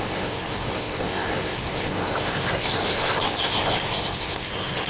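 Water splashing as a small hooked sturgeon is drawn into a landing net, with a cluster of splashes about two to four seconds in, over a steady hiss and some bird chirps.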